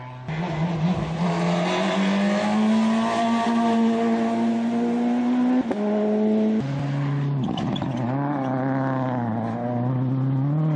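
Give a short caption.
Rally car engines running hard at high revs, the pitch rising and stepping down at each gear change as the cars accelerate along the stage.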